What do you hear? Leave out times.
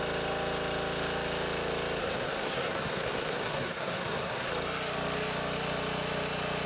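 Subaru EA190V single-cylinder engine on a pressure washer pull-started on choke.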